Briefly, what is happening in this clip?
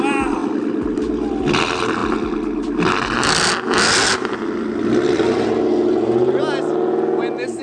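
Whipple-supercharged Gen 3 Coyote V8 pickup running at the exhaust.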